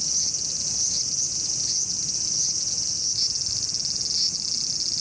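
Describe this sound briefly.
Large brown cicada (aburazemi, Graptopsaltria nigrofuscata) singing.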